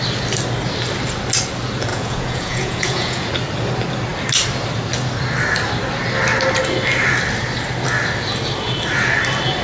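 A person chewing egg-fried bread with soft mouth sounds, with two sharp clicks about one and four seconds in, over a steady low hum.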